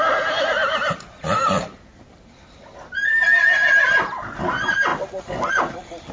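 A Silesian (Śląski) horse whinnying twice: a quavering neigh just after the start, and a higher one about three seconds in that falls away in pitch. There is a short rough burst between the two.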